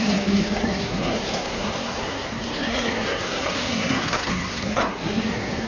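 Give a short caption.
00 gauge model locomotive's small electric motor running steadily as the train travels around the layout, with a steady low hum underneath.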